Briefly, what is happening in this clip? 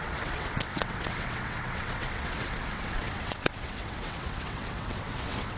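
Wind buffeting the microphone.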